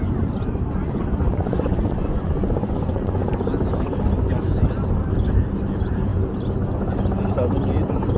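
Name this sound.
engine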